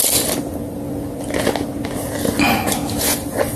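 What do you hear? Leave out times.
Light clicks, taps and rustles of a kitten pawing and biting at a fabric lanyard and a small plastic toy car.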